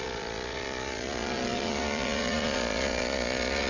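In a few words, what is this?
scroll compressor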